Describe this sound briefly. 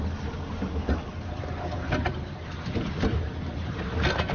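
Miniature railway train running along its narrow-gauge track: a steady low rumble with frequent irregular clicks and clacks of the wheels on the rails.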